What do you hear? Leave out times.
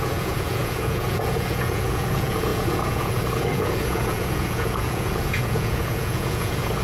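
Steady rumble of water boiling in a stainless steamer pot on a gas burner, with a few light clicks of chopsticks on the metal as beef slices are laid on the tray.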